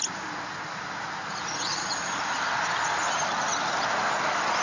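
A last few high-pitched rodent squeaks at the very start, then a steady outdoor background hiss that slowly grows louder, with a few faint bird chirps.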